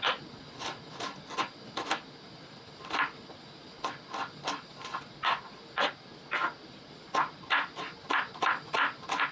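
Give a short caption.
Kitchen knife chopping red onions on a wooden cutting board.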